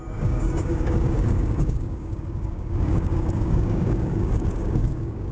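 Steady low rumble of a moving car's engine and tyres on the road, heard from inside the car.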